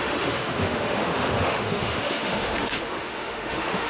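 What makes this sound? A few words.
ocean waves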